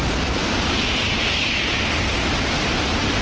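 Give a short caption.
Shinkansen bullet train passing straight through the station at high speed without stopping.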